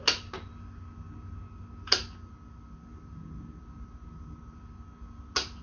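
Hand snips cutting through metal plumber's tape: three sharp snips, at about a third of half a second in (with a smaller click just after), about one and a half seconds in, and near the end.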